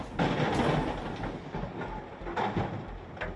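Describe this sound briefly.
Komatsu WA80M compact wheel loader's diesel engine running under a low steady hum, with irregular knocks and clatter as it works loading debris onto a truck.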